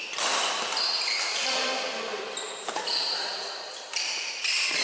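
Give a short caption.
Badminton rally.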